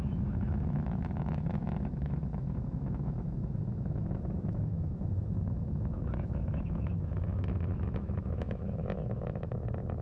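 Distant rumble of a Delta IV Heavy rocket's three RS-68 engines in ascent: a deep, steady roar broken by sharp crackles.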